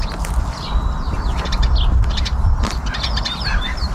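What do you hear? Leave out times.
Birds calling outdoors.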